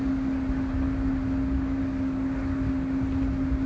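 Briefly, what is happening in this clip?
Speedboat engine running at a steady high drone while towing, its pitch wavering briefly a few times, over a constant rush of wind and churning wake water.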